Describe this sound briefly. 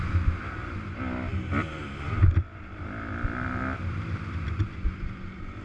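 Motocross dirt bike engine heard up close on board, revving up and falling back again and again as it races around a dirt track, with a steady rush of wind and frequent sharp knocks.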